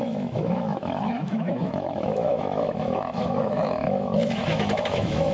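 Male lions growling and snarling continuously in a fight as one chases the other off, the growl wavering in pitch. A rushing noise joins in about four seconds in.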